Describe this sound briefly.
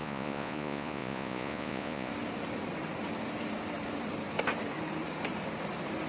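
JCB 3DX backhoe loader's diesel engine running steadily while the backhoe arm digs into the earth bank.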